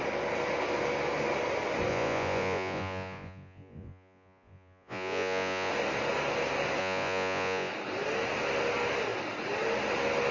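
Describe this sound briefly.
Electric food chopper with a stainless-steel bowl running under hand pressure on its top, its motor whine wavering up and down as it churns.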